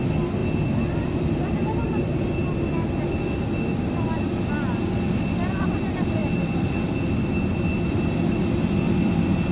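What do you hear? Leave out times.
Steady jet-aircraft whine over a low rumble on an airport apron: several constant high tones that do not change in pitch.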